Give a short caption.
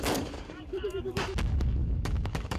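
Rifle gunfire in a live-fire drill.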